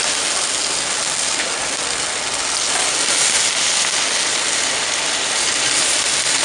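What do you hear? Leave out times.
Marinated pork chops sizzling steadily as they are laid one after another on a hot stainless steel grill grate over charcoal. A few short clicks come through the sizzle.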